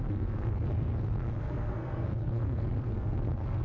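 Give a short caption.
Wind buffeting an outdoor camera microphone.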